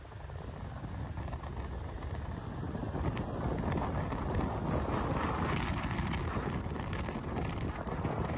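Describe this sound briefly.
Wind rumbling over the microphone together with road and traffic noise, recorded from a moving vehicle.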